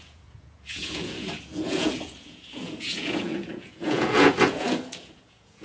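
Electrical wire being dragged through the truck frame as slack is pulled, rubbing and scraping in several long pulls, with a couple of light clicks near the end.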